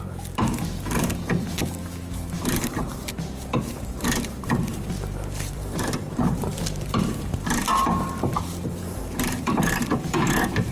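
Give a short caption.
Hand ratchet with a 14 mm socket clicking in quick runs of sharp clicks, backing the nut off a rear sway bar end link stud.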